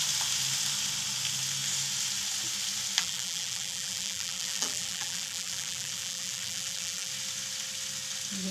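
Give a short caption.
Boiled potato cubes and curry leaves frying in oil in a pan, a steady sizzle throughout, with occasional clicks and scrapes of a steel spoon stirring them.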